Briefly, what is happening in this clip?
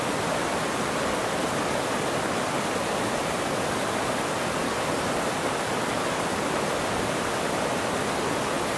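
Small waterfall: stream water cascading over low rock ledges into pools, a steady rushing of white water.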